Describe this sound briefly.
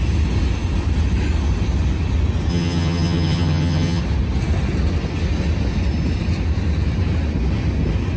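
Union Pacific freight train's tank cars rolling past on the rails: a steady low rumble.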